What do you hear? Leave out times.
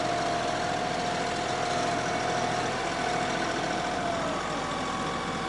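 LS XR3135 compact tractor's diesel engine running steadily, heard close up from the tractor.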